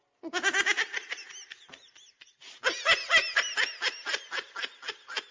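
Laughter: high-pitched giggling in quick, even bursts of several a second. It comes in two runs, the first starting about half a second in and the second about three seconds in.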